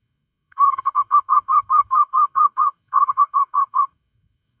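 Zebra dove cooing a rapid run of short, arching notes, about five or six a second, with a brief break about two and a half seconds in; the phrase lasts a little over three seconds.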